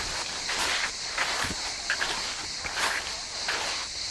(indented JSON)
{
  "title": "Ulupınar Mahallesi, Çıralı Yolu, Kemer/Antalya, Turkey - Walking to the shore",
  "date": "2017-07-25 17:20:00",
  "description": "walking to the sea shore in the afternoon, sounds of waves, stones and people",
  "latitude": "36.40",
  "longitude": "30.48",
  "altitude": "6",
  "timezone": "Europe/Istanbul"
}